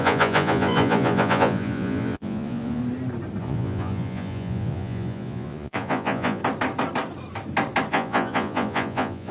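Rapid, evenly repeated strokes of a hand tool on metal, about six or seven a second, in several bursts with a quieter pause between them.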